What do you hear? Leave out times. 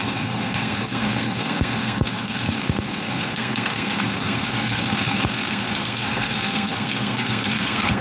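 Stick (manual metal arc) welding arc crackling and sizzling steadily as a final weld run is laid.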